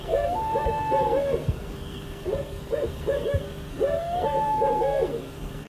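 Owl hooting in two matching phrases, each a long held note followed by a quick run of short hoots, over a low steady hum. The sound cuts off just before the end.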